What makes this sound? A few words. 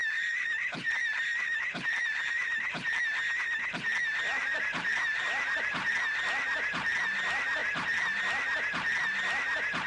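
laughter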